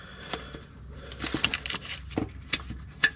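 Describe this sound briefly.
Irregular metal scraping, rubbing and knocking as a loosened Duramax starter motor is worked and wiggled around in the tight space under the engine.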